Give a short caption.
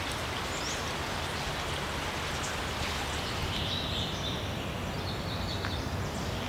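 Steady rush of flowing creek water, with a few short, high bird calls over it.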